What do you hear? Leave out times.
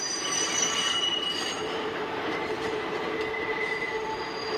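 New York City subway trains of R68A and R160 cars rolling slowly past on the curving yard tracks. Their steel wheels squeal in several steady tones over the continuous rumble of the cars.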